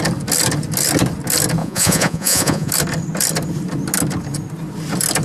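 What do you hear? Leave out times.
Hand ratchet with a 9/32-inch socket clicking in quick back-and-forth strokes as it backs out the nuts holding a car stereo in the dash.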